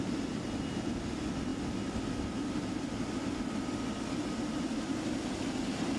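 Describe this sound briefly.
Boeing 777F's GE90 turbofan engines running at taxi power as the freighter rolls past.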